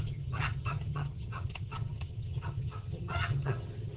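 Chickens clucking in short, repeated calls, with one longer drawn-out call about three seconds in, over a steady low rumble.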